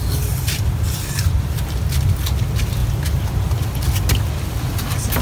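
Wind rumbling on the microphone, with scattered light clicks and taps; the sharpest click comes about four seconds in.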